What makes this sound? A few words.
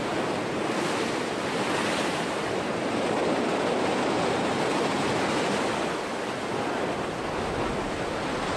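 ocean waves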